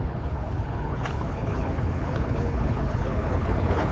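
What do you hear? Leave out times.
Boat's outboard motor running at idle: a low, steady rumble that grows slowly louder.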